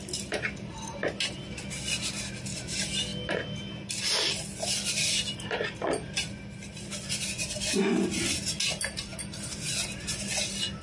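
Stainless-steel tumblers and utensils clinking and knocking now and then, with short scrapes and rustles as salt is scooped by hand out of a steel tumbler. A faint steady hum runs underneath.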